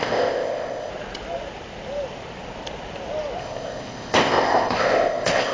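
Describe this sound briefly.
Shotgun shots at driven pheasants.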